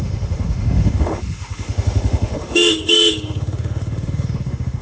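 Motorcycle engine running with a fast, even low pulse, and two short horn beeps in quick succession about three seconds in.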